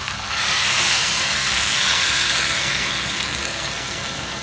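Hot water from a freshly boiled kettle poured into a hot pot of browned mince and vegetables, sizzling and hissing as it hits the pan. The hiss starts about half a second in and slowly dies down.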